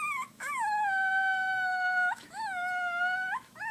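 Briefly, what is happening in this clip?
Small puppy howling: a run of short yips that fall in pitch.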